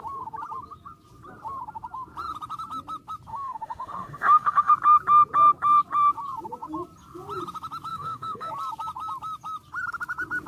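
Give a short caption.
Zebra doves (perkutut) cooing: rapid staccato runs of cooing notes that overlap almost without a break.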